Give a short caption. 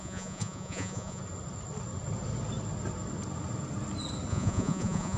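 A steady, thin, high-pitched insect drone from the surroundings.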